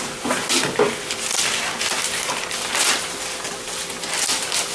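Thin Bible pages being leafed through by hand: a string of short paper rustles and swishes as the pages turn.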